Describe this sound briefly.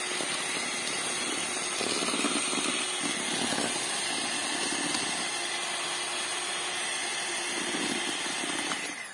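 Kenwood electric hand mixer running steadily with a constant motor whine, its twin beaters whisking egg whites and sugar in a plastic bowl, louder in stretches now and then.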